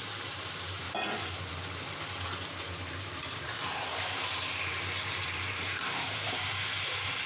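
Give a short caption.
Raw chicken pieces sizzling in hot oil with fried onions in a wok.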